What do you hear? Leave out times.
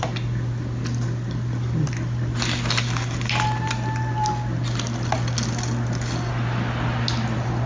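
Close-up eating sounds of charbroiled oysters being chewed, with scattered sharp clicks and rustles of oyster shells handled on a foil-lined tray, over a steady low hum.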